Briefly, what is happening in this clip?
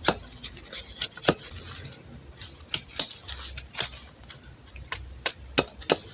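Hands handling sticks in dry leaf litter.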